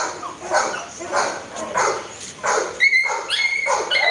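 Caged kennel dogs barking and yipping repeatedly in quick succession, with a few high, thin yelps about two and a half seconds in.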